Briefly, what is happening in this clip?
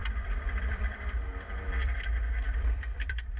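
In-cabin sound of a BMW E30 318i rally car's four-cylinder engine running hard on a gravel stage, over a heavy low road rumble. Gravel and stones clatter against the underbody and the bare cabin rattles throughout.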